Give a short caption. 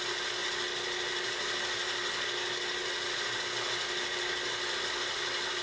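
Milling machine spindle running with a steady whine while a center-cutting end mill plunges into a metal plate in small pecks, lubricated with cutting fluid.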